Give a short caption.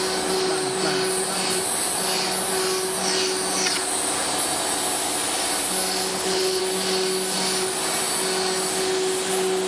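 CNC router spindle running and cutting a wooden board, a steady whine with cutting noise.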